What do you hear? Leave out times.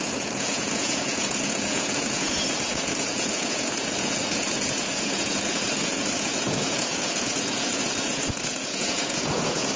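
Metal lathe running steadily: a continuous mechanical whir with a hiss over it and a few faint knocks.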